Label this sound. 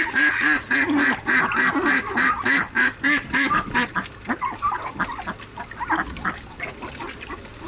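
duck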